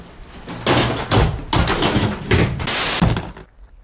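A run of knocks, thuds and clatter as a hard-shell plastic suitcase is handled and carried through a door, with a short burst of hiss about three seconds in.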